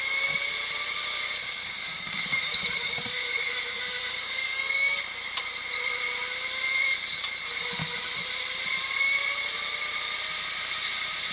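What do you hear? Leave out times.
Go-kart motor running hard on track, its whine climbing in pitch several times as the kart speeds up along each straight and dropping back for the corners, over a steady high whine, with a few short knocks.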